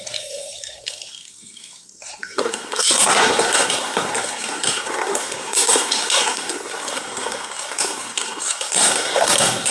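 Two Beyblade spinning tops, Bloody Lúinor and Infinite Achilles, whirring and clattering on a cardboard stadium floor. A loud clatter about two and a half seconds in, as the second top lands, starts a stretch of rattling and repeated sharp knocks as the tops collide, with another loud clash near the end.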